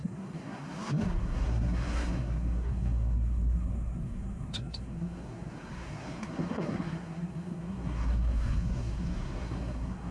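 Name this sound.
cable car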